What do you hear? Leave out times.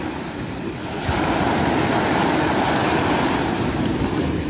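Small waves breaking on a sandy beach and washing up the shore.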